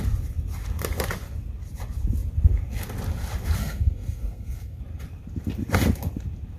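Boots crunching through snow and a deer carcass being dragged over brush and leaf litter: irregular crunching and rustling.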